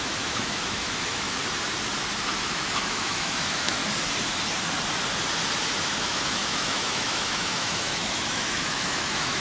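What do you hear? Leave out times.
Steady rushing of a river's cascades over rocks.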